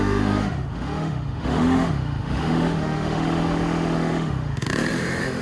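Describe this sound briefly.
Small Polaris side-by-side buggy's engine revving up and dropping back over and over as its wheels spin in loose sand, sending sand spraying.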